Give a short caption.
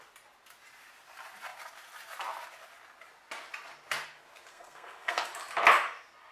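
Plastic housing of a Samsung N920 LCD monitor being taken apart by hand: a sharp snap of a bezel clip letting go.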